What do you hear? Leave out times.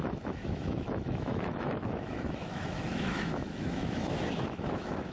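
Airbus H145 helicopter's twin turboshaft engines, main rotor and Fenestron tail rotor at lift-off power as it rises into a low hover.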